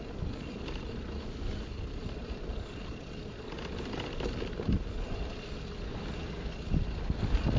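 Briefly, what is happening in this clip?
City street ambience with road traffic passing: a steady low rumble of cars and other vehicles.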